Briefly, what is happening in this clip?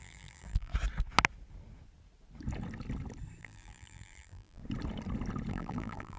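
A diver breathing through a demand regulator underwater.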